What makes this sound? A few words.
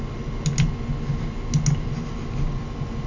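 clicks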